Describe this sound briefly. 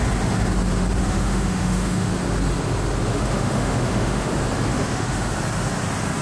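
Loud, steady din of a crew boat's marine diesel engines running under way, heard inside the steel engine room.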